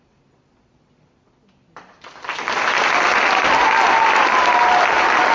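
About two seconds of near silence after the choir's last chord has died away, then audience applause that starts about two seconds in and builds within a second to steady, loud clapping.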